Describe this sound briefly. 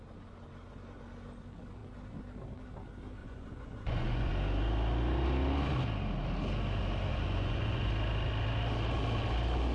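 BMW R 1250 GS Adventure motorcycle's boxer-twin engine running on the move, its steady low note stepping between speeds, under rushing wind and road noise.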